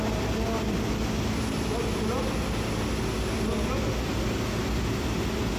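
A loud, steady mechanical drone with a low hum, like machinery or ventilation running in the room, with faint voices talking under it.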